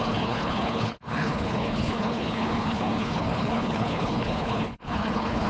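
Steady drone of idling vehicle engines with a constant low hum. The sound cuts out sharply for an instant twice, about a second in and near the end, at edits.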